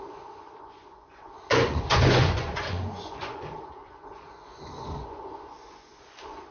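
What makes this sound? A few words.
thump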